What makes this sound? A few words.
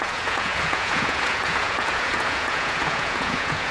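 applause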